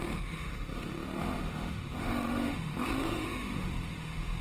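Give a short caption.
Dirt bike engine revving up and backing off over and over as the bike is ridden along a wooded trail. A few sharp knocks cut through it.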